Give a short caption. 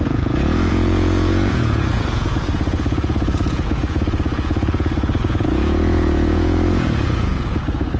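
KTM 350 XC-F dirt bike's four-stroke single-cylinder engine running hard along a single-track trail, its note rising and falling repeatedly as the throttle is opened and closed.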